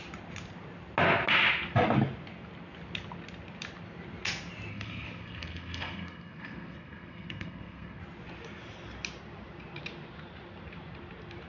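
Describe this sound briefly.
Metal clacks and clicks from handling and dismantling a picked Lockwood 334M45 padlock with small tools: a few sharp, separate knocks, with light ticks of small parts and tools between them.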